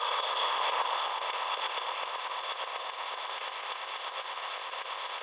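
Spirit box radio static: a steady hiss with no voice coming through.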